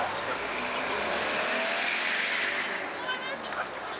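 A vehicle passing close by on a road, its noise swelling and then fading out by about three seconds in. After that, people's voices.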